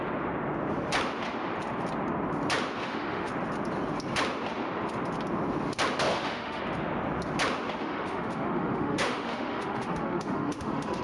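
Mossberg 500 Cruiser pistol-grip pump-action shotgun firing seven shots, mostly about a second and a half apart with a longer pause before the last one near the end. Each blast rings off the indoor range's concrete walls.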